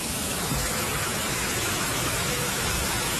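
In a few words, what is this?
waterfall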